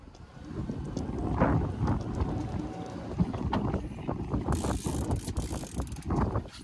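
Fishing reel clicking in quick, irregular runs as an angler plays a hooked salmon. Wind buffets the microphone, and there is a brief splash about four and a half seconds in.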